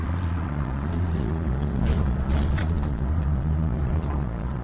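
Pickup truck driving slowly, heard from inside the cab: a steady low engine and road rumble with a few light clicks.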